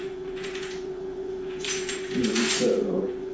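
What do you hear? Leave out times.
Steel lifting chains clinking against each other as they are lifted to be weighed on a suitcase scale.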